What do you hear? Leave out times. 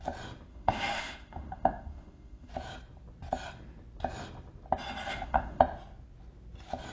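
Kitchen knife cutting vegetables on a ginkgo-wood cutting board.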